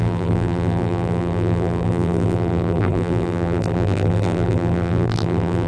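Steady low machine hum, with a few faint clicks and a sharp double click about five seconds in.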